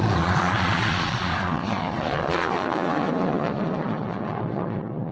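A bang fai saen, a large Thai black-powder festival rocket, roaring in flight just after launch. The loud, steady rush of its motor slowly fades as it climbs away.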